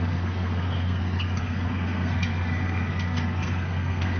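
A steady low engine drone, like a diesel engine running at idle, with a few light clicks over it.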